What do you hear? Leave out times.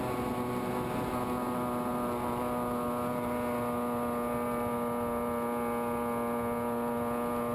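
Electric motor and pusher propeller of a Zephyr II flying wing, heard from its onboard camera, running with a steady whine.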